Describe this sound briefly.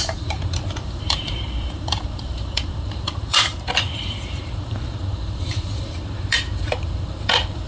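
Hard plastic clicks and knocks from a mint Starbucks Singing Lantern being handled and turned over: scattered sharp clicks at irregular intervals.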